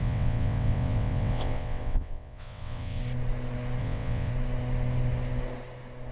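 Beechcraft Baron's twin piston engines droning steadily in flight, heard through the cockpit headset audio, with a brief dropout a little over one and a half seconds in.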